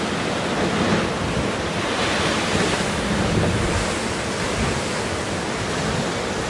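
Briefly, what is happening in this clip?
Ocean surf surging and foaming over a rocky shoreline, a loud, steady rush of churning water.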